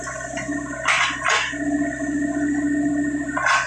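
Sany SY55C mini excavator running steadily under work, its engine and hydraulics giving a constant hum. Three short whooshes cut across it: two close together about a second in, and one near the end.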